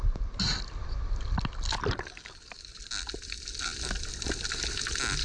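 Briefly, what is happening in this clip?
Underwater handling noise as a diver grips a spiny lobster: scattered sharp clicks and knocks over a low rush of water and gurgling.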